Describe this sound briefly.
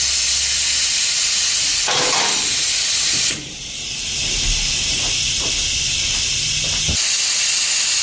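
Pneumatic brake bleeder running on shop compressed air, drawing clutch fluid out through the slave cylinder's open bleeder valve: a steady hiss of air through the tool.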